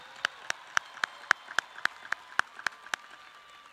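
Applause: a run of sharp, evenly spaced claps close to the microphone, nearly four a second, dying away about three seconds in, over faint clapping from the crowd.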